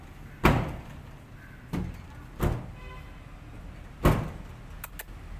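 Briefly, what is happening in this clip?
Five loud, sharp knocks at uneven intervals.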